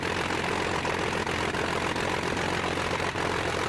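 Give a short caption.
The V12 piston engine of a Messerschmitt Bf 109-type fighter, running loud and steady at ground idle.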